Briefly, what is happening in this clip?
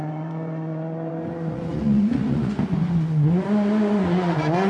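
Rally car engines revving hard, the pitch climbing and falling as the cars brake, turn and accelerate away, with several quick upshifts stepping the note down.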